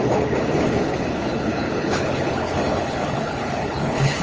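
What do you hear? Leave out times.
Long Island Rail Road bi-level passenger coaches rolling past at close range as the train pulls out of the station, a steady low rumble of wheels on rail with a few clacks over rail joints.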